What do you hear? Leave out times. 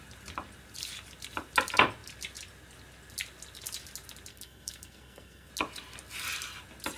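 Kitchen handling noise at a steel sink counter: scattered clicks and knocks of a knife, bowls and utensils on a wooden cutting board.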